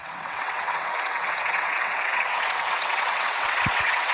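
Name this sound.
applause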